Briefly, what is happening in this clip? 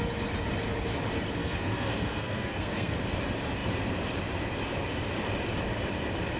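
Electric-hauled freight train of covered sliding-wall wagons rolling past: a loud, steady rumble and rattle of the wheels on the rails.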